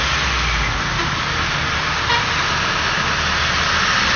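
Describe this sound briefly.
Street traffic on a wet road: the engines of buses, trucks and motorbikes, with tyres hissing on the wet surface.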